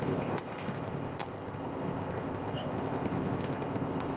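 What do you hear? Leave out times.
Steady engine and tyre noise heard from inside a vehicle driving on a motorway bridge.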